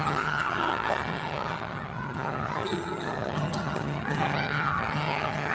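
A basketball bouncing on a hardwood gym floor during play, with sneakers squeaking and players and spectators calling out, all echoing in the gym. A few short squeaks come about four to four and a half seconds in.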